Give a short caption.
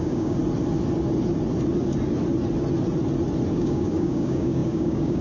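Steady cabin noise of a jet airliner climbing, heard inside the cabin: a constant low rumble of engines and airflow with a steady hum.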